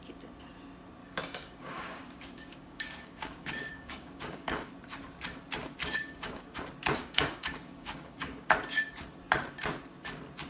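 Pestle knocking repeatedly in a mortar as green papaya salad (som tam) is pounded and mixed, in a quick, uneven rhythm of about two to three strikes a second. It starts about a second in.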